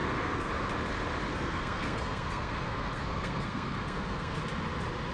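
Steady wind rush and road noise from riding a Suzuki Smash 115 motorcycle, with its small single-cylinder four-stroke engine running underneath.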